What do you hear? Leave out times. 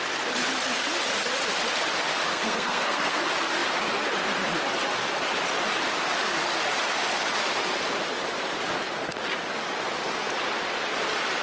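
Hot spring water running steadily over rocks down a small rocky cascade.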